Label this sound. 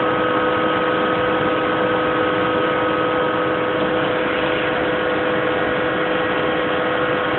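electrical hum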